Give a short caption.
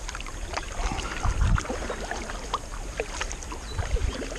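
Kayak paddle strokes on calm water: small splashes and drips from the paddle blades, with occasional low thumps.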